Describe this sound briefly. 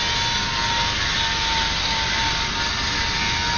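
Mannesmann Demag GL 16000 H pneumatic straight grinder, with its long extension, grinding a metal casting.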